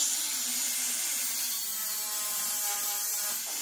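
Handheld angle grinder running steadily, grinding a small metal part.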